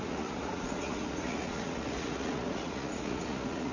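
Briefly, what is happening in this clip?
Steady hum and rush of a WAP-7 electric locomotive standing at a platform, with no breaks or sharp events.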